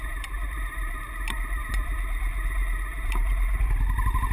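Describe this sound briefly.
Motorcycle engine running as the bike pulls away and rides along a street, picked up close by a handlebar-mounted camera.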